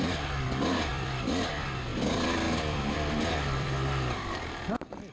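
Vintage dirt bike engine running under throttle on a rough trail, its pitch stepping up and down as the revs change. A sharp knock comes about four and a half seconds in, followed by a brief drop in the engine sound.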